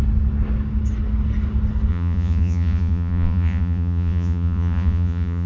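A boat's engine running steadily: a constant low drone with a steady hum.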